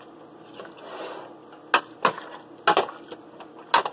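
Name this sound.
pot stirring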